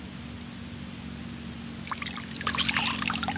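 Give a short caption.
Swamp water splashing and dripping as hands and arms are lifted out of it.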